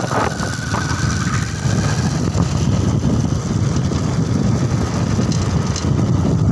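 A moving road vehicle's engine and road rumble, steady and loud. A short rush of louder noise comes near the end.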